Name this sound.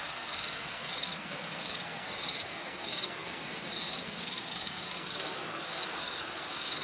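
insect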